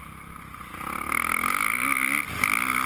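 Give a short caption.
Motocross dirt bike engine heard from the rider's helmet camera, revving up and backing off again and again through the lap.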